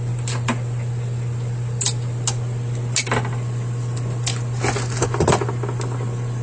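Scattered light clicks and metallic taps of wiring parts and tools being handled. The loudest comes about five seconds in, over a steady low hum.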